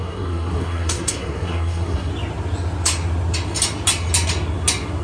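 Sliding bolt on a painted steel grille gate being drawn back by hand: a run of sharp metallic clicks and clanks starting about a second in, thickest in the second half, over a low steady hum.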